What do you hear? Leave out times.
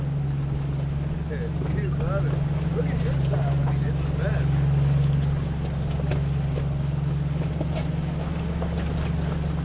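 Jeep Grand Cherokee ZJ's engine running steadily at low revs as it crawls over a rocky trail, a constant low drone, with faint irregular higher sounds over it.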